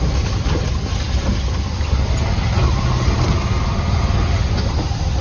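Riding in an auto-rickshaw: steady engine rumble and road noise.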